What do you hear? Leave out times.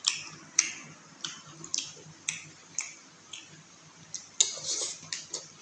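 Close-up eating sounds of chicken curry and rice eaten by hand.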